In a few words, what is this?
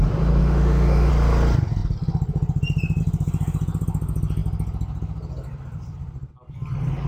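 motorcycle engine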